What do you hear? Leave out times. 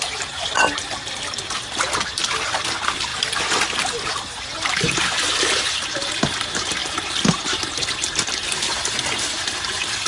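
Shallow stream water trickling faintly over rocks.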